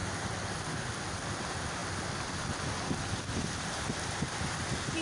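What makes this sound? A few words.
rain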